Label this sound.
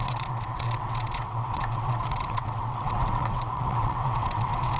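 bicycle riding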